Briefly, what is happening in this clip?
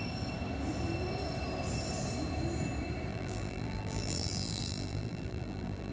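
Goods train of open freight wagons rolling past.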